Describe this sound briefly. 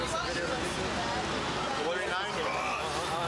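Indistinct talk from several people over a steady low room hum.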